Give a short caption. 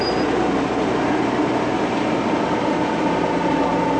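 Passenger cars rolling slowly past on jointed track: the steel wheels rumble and squeal on the rails.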